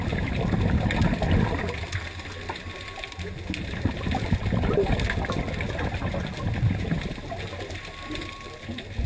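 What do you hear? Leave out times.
Scuba diver's breathing through a regulator, heard underwater through a GoPro housing.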